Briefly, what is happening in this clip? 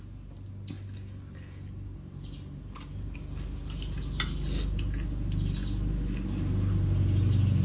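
Close-up chewing of spicy green papaya salad, mouth closed, with a few light clicks of a fork against the metal bowl.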